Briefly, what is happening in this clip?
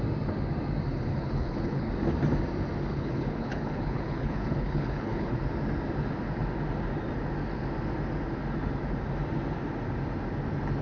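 Steady low engine hum and rumble of a car, heard from inside the vehicle.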